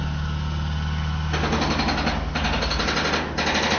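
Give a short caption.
Motor boat's engine droning steadily, heard on board while under way.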